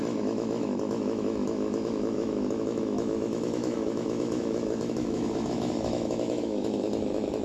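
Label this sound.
chainsaw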